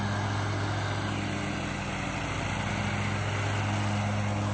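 Zero-turn riding lawn mower running steadily as it cuts grass, a continuous engine hum.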